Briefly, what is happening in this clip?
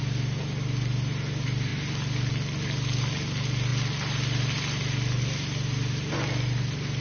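Chopped onions, chillies and curry powder sizzling in hot oil in a wok, stirred with a wooden spatula, over a steady low hum.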